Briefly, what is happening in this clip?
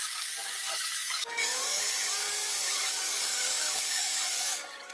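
Small metal lathe running and cutting metal: a drill bit in the tailstock chuck boring into the spinning workpiece.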